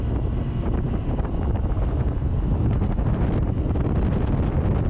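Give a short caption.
Heavy wind buffeting the microphone aboard a pontoon boat running under way.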